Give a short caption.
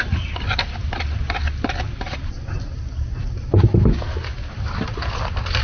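Cooking utensils knocking and clinking against pots and dishes at irregular moments.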